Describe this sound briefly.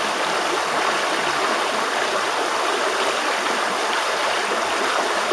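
Shallow creek running over stones: a steady, unbroken water sound.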